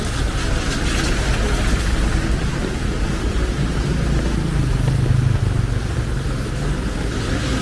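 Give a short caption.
Motorcycles and other road traffic passing on a rain-wet city street. Their engines rise and fade as they go by.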